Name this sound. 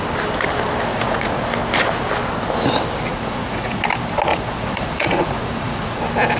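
battery pack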